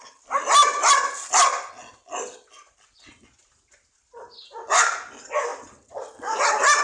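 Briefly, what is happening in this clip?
Dogs barking in bouts of quick, repeated barks, with two short lulls between the bouts.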